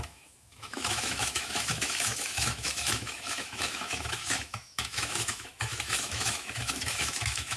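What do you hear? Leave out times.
Wire whisk beating eggs in a plastic bowl.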